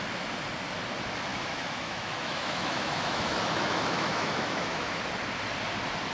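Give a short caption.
Small sea waves breaking and washing up on a sandy beach in a steady hiss.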